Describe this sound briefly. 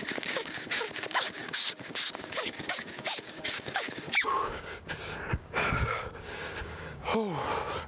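A person panting and gasping hard from running, over a fast run of clattering footfalls.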